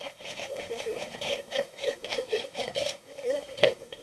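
Small hand scissors cutting a sheet of thin paper: faint snipping and rustling, with one sharper snip near the end.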